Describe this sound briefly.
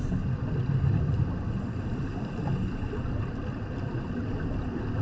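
Scuba diver breathing on a regulator, heard underwater through the camera.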